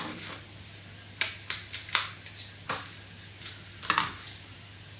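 A few light, irregular clicks and rustles of a cardboard puppet-head frame, made of taped card strips, being handled and turned over in the hands.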